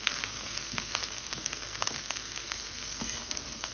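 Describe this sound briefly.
Food sizzling in a hot pan: a steady hiss with constant small crackles and pops.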